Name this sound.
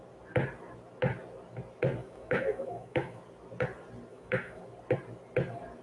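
stylus tap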